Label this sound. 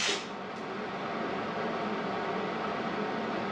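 welder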